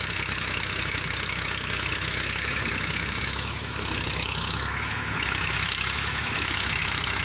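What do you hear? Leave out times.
Farm tractor's diesel engine running steadily.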